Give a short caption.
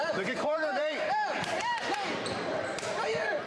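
Basketball game sounds echoing in a large gym: a basketball bouncing on the hardwood floor with scattered thuds, a few short high sneaker squeaks, and the indistinct calls of players and onlookers throughout.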